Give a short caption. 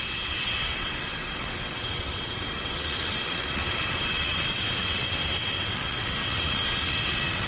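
Jet noise from a Boeing 727's three low-bypass engines climbing out: a deep, heavy rumble.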